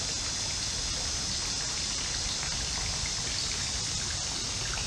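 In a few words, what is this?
creek water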